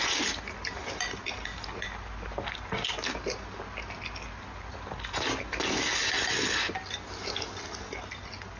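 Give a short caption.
A person eating spicy noodles close to the microphone: irregular slurps and chewing, with sharp clicks of chopsticks against the bowl.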